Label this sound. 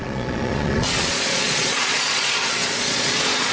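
compressed air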